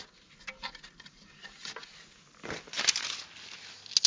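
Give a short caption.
Objects being handled: scattered clicks and light metallic clinks throughout, with several louder bursts of rustling and clatter.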